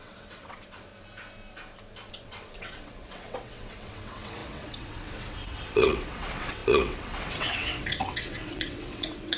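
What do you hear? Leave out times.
Close-miked eating sounds: chewing a full mouthful of spicy Maggi noodles, with sharp clicks and taps scattered through.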